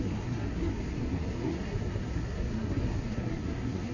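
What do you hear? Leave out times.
Kubota M7172 tractor's four-cylinder diesel running at a steady pitch under load while pulling a plough, heard inside the cab as an even low hum.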